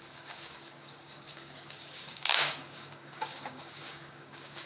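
Handling noise: one brief rustle about halfway through and a few light clicks, over a steady low hum.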